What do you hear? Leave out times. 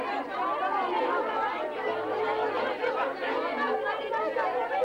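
A close crowd of people chattering and talking over one another without a break, heard through an old camcorder tape's dull, thin sound with a steady low hum beneath.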